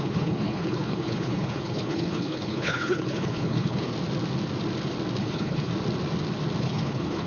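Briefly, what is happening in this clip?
Steady noise inside a car's cabin while driving on a wet road in the rain: tyre and road noise on wet pavement and rain on the car, with the engine running underneath.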